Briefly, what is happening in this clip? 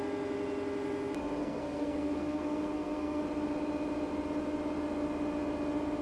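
Diesel engines of a Kubota M4D-071 tractor and a John Deere 333G skid steer running under load as the tractor tows the stuck skid steer.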